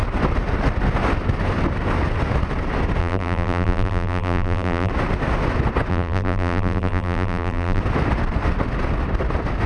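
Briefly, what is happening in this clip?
Steady rush of wind and road noise from a BMW K1600 GTL motorcycle riding at highway speed in strong wind, with a heavy low rumble underneath.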